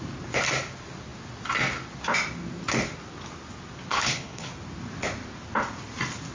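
Kitchen tongs clicking and fried chicken strips being set into a plastic mixing bowl: a scattered string of about nine light clicks and knocks.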